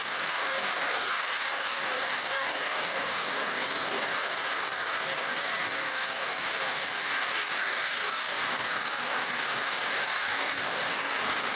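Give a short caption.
Steady hissing railway ambience of trains.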